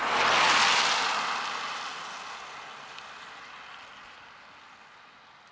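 A car passing close by and driving away, its tyre and engine noise peaking about a second in and then fading steadily.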